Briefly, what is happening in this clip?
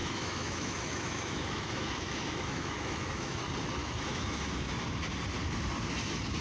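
Steady rush of wind buffeting the microphone, with road and engine noise from a motorbike moving at highway speed.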